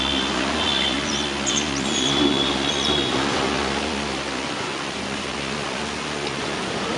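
Steady outdoor rushing noise with a low hum underneath. High thin chirps and whistles come and go through the first three seconds or so.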